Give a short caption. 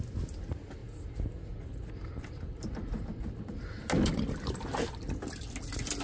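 Water running and dripping as the water heater's plumbing is drained, with a few sharp knocks of metal parts.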